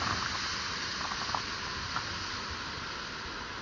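Surf washing in over a rocky shoreline: a steady hiss of foaming water that eases slightly, with a few faint clicks.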